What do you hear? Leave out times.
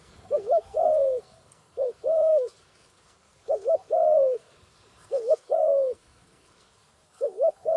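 Spotted dove cooing.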